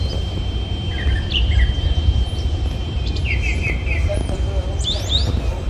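Songbirds chirping and calling in short, quick phrases, over a thin steady high tone and a low rumble underneath, starting after a brief silence.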